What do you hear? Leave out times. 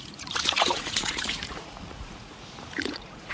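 A trout thrashing in a landing net, splashing water.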